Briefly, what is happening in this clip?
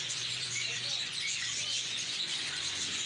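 A cageful of budgerigars chattering, with many overlapping chirps and tweets at once, over a steady low hum.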